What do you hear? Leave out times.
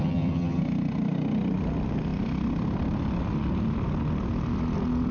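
Racing kart's single-cylinder engine running hard on track.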